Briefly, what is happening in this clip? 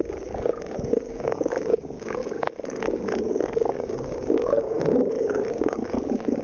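Underwater ambience picked up by a camera on a reef: a dense crackle of short clicks over a low droning tone that wavers and rises in pitch a few times.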